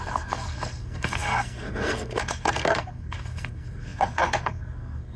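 Hands handling small cardboard jewellery boxes and gold chain bracelets: rustling and scraping with several sharp clicks of box lids and metal links, the loudest a little past halfway, over a low steady hum. A short pitched sound begins right at the end.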